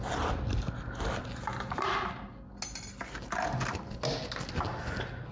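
Irregular knocks, clicks and rustles of hard plastic drainage parts being handled and shifted about, with no steady machine sound.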